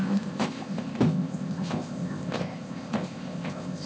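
Steady low rumble inside a double-deck Eurotunnel Le Shuttle car-carrier wagon, with light regular footsteps about one and a half a second going down the stairs to the lower deck.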